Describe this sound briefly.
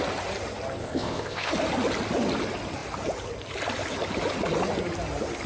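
Pool water splashing and swishing as a swimmer swims breaststroke, rising and falling with the strokes.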